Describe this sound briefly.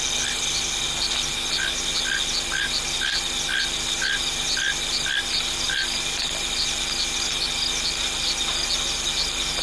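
Steady chorus of night insects trilling at a waterhole.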